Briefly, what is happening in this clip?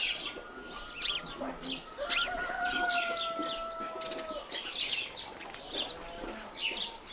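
Farmyard ambience: small birds chirping busily, with chickens clucking and a few longer drawn-out calls now and then.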